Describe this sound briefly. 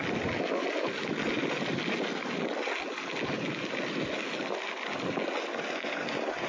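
Bicycle tyres rolling over a gravel road, a steady crunching hiss, with wind buffeting the microphone.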